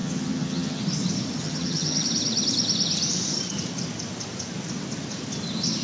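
Near-quiet woods with a faint low steady rumble; about a second in, a small songbird sings a fast high trill lasting some two and a half seconds.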